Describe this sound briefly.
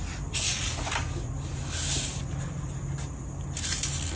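Paper pages of a spiral-bound sketchbook being handled and turned: soft scattered rustles and small clicks.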